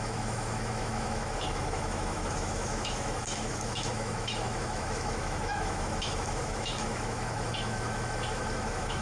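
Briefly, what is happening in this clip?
Heavy diesel engine running steadily.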